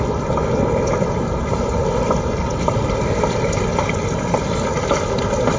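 Steady ambient background noise, a low rumble and hiss, with a few faint scattered clicks.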